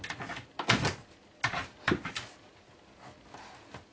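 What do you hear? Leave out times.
A Briard dog rummaging with its nose and head in a shelf cubby, knocking and rattling a basket.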